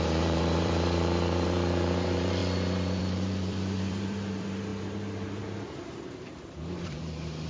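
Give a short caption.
Shacman F3000 truck's diesel engine pulling on the road, heard from inside the cab.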